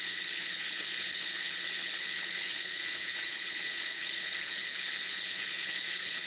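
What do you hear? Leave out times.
Electric food processor motor running with an even, unchanging whine while vegetable oil is drizzled in through the lid, blending garlic, salt and lemon juice into an emulsified garlic sauce.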